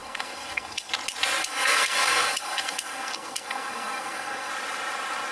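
A cluster of sharp clicks and knocks with a brief rustle, from about a second and a half to three seconds in, over a faint steady hum.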